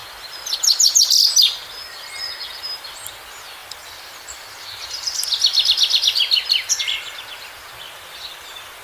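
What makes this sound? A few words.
cow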